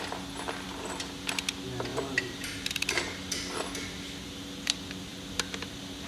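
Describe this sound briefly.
Ratchet wrench clicking in short irregular runs while connecting-rod cap bolts are tightened on a jet ski engine's crankshaft, with a few light metal taps.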